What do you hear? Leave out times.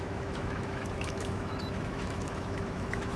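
Harbour ambience: a steady wash of water and open-air noise.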